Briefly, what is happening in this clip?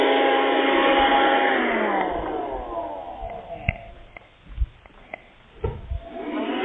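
Telephone-line noise on a call that has been put on hold: a steady hiss with a held whistle-like tone.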